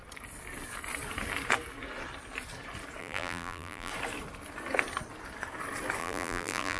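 Mountain bike rolling down a dirt singletrack: tyre noise over loose dirt and stones with the bike rattling, and a few sharp knocks over bumps.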